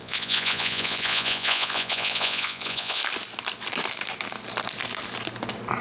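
A foil trading-card pack wrapper torn open and peeled back by hand: a dense run of crinkling and tearing that dies down about five and a half seconds in.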